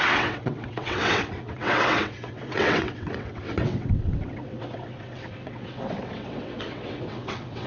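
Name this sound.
sheet pan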